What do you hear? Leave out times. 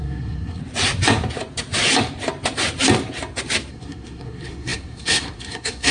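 A raw potato scraping across the slicing blade of a stainless steel box grater. The strokes are short and come at uneven intervals.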